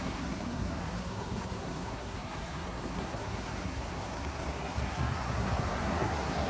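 Wind buffeting the microphone, a steady rumbling hiss, over a Lego City passenger train with two motorised locomotives running along plastic track.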